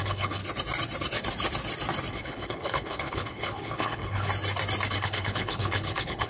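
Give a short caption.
A small stiff brush scrubbing rapidly back and forth over a graphics card's circuit board, with a few brief pauses. The brushing is cleaning corrosion left by water damage off the board's components.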